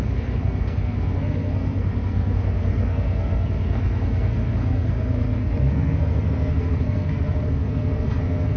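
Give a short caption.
Volvo D9B 9.3-litre straight-six diesel of a Volvo B9TL double-decker bus, heard from the upper deck, driving through a ZF Ecolife six-speed automatic. The engine note steps up and down a few times.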